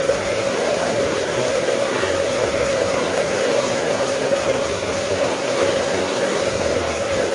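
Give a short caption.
Steady rain falling on corrugated metal roofing and a wet tiled yard, an even, unbroken hiss with no single drops standing out.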